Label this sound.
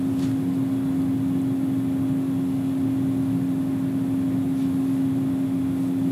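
hum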